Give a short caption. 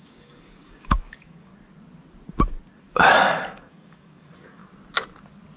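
Handling of a spinning rod and reel.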